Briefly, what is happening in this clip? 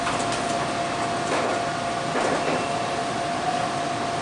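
TTC T-1 subway train running on open track, heard from inside the leading car: wheel-on-rail noise with a thin steady hum and scattered clicks over rail joints.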